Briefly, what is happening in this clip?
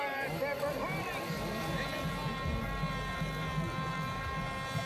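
Motocross motorcycle engines revving.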